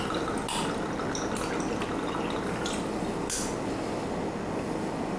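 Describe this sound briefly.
Gin poured from a glass bottle into a metal shaker tin full of ice: a faint trickle of liquid, broken by a few sharp clinks.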